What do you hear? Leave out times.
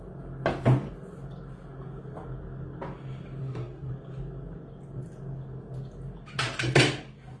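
Scattered clinks and knocks of cutlery and dishes at a meal table.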